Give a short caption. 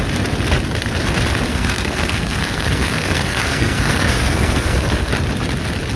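Clear plastic tent sheeting flapping and crackling in a windstorm, under a steady low rumble of wind.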